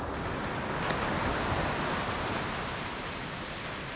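Ocean surf breaking and washing up a sandy beach, a steady rushing wash with wind rumbling on the microphone.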